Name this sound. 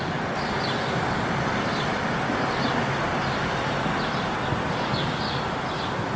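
bird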